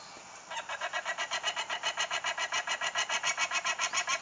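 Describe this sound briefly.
Peregrine falcon giving its rapid, harsh 'kak-kak-kak' cacking call.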